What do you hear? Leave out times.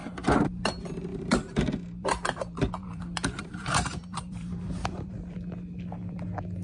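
Stainless steel bowl lids and bowls clinking and knocking as the lids are lifted off a metal meal tray and set down, a string of sharp metal clinks, some briefly ringing, over a steady low hum.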